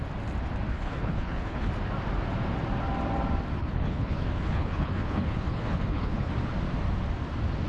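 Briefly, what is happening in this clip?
Steady low rumbling noise with the chatter of passing people.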